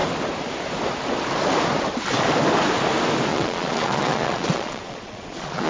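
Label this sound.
waves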